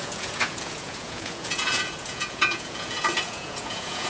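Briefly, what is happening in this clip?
A metal shovel scraping up hot coals and tipping them onto the lid of a cast-iron camp oven.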